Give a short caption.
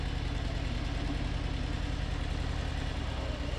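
Harley-Davidson V-twin motorcycle engine running steadily, with no revving.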